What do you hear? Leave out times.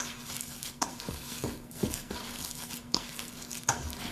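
Hands kneading and squeezing a raw ground-meat meatloaf mixture in a stainless steel bowl: irregular soft squelches and light knocks against the bowl.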